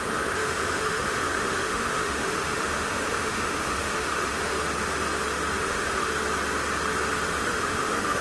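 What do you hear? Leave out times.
Large 12-volt computer cooling fan from an old Pentium 4 PC, used as a solder fume extraction fan, running steadily through a cheap variable-speed controller: an even rush of air with a faint steady hum. The fan draws more current than the controller can handle, so the controller's transistor is overheating.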